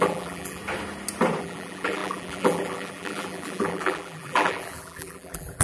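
Front-loading washing machine drum tumbling with water inside: water sloshes and splashes against the drum in a regular rhythm, one swish a little more than every half second, over a low hum that fades out about halfway. A sharp click comes just before the end.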